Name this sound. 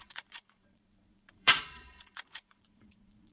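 rifle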